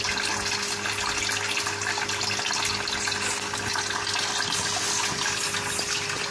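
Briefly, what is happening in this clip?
Steady bubbling and trickling of water in a goldfish tank, from its air line and filter, over a steady low electric hum of the pump.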